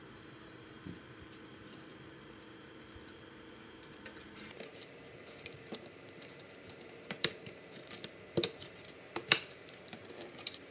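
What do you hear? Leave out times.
Irregular clicks and knocks of a Sony CK-11 CD radio cassette player's hard plastic casing being handled and fitted together, about fifteen sharp taps, some with a short hollow ring.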